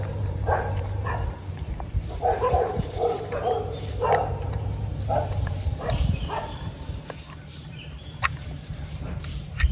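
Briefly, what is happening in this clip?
Short animal calls, many of them one after another at irregular intervals, over a faint low steady hum.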